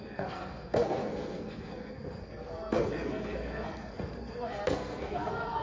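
Soft tennis rackets striking a soft rubber ball three times, about two seconds apart, in a rally; the first hit is the loudest. Each hit echoes through a large indoor hall.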